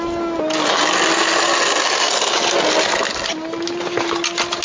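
Casters of a wheeled dolly, loaded with a transmission, rolling over concrete as a loud gritty rumble for about three seconds, then a few knocks and clicks as it stops. A steady droning tone sounds before and after the rolling.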